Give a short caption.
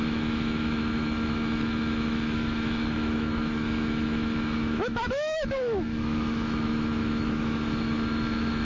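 Honda CB300F Twister single-cylinder engine, fitted with a tuned camshaft, running flat out in sixth gear at about 160 km/h, heard on board with wind noise. The engine note holds one steady pitch, the sign of the bike sitting at its top speed.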